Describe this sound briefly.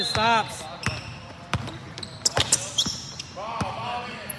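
Indoor basketball game on a hardwood court: a basketball bounces in dribbles.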